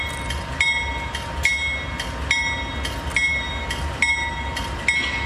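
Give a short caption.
MRS diesel-electric locomotives hauling a cement train, with a deep engine rumble and a steady high whine.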